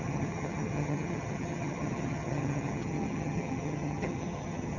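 Steady low hum of an Airbus A320 cabin's ventilation. A faint high whine comes in about three seconds in, with a couple of small clicks.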